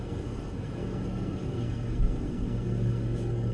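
Steady low mechanical hum of a small supermarket's refrigerated display cases, with a dull low thump about halfway through and a sharp click just before the end.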